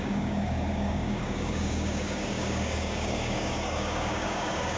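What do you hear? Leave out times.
Ghazi tractor running a Diamond wheat thresher.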